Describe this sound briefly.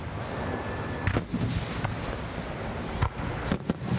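Aerial fireworks shells bursting in quick succession: many sharp bangs and cracks, some close together, over a continuous rumbling echo.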